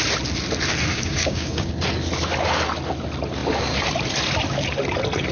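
Water splashing and dripping with scattered light knocks as a gill net is hauled by hand into a small boat, over a low steady hum.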